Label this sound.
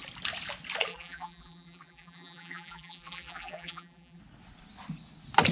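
fishing gear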